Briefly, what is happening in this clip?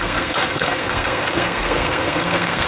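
Soy-sauce braising liquid bubbling and sizzling at a simmer in a wok around shredded pork and eggs, with small pops throughout.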